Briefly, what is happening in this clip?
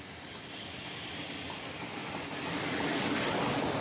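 A car driving past close by.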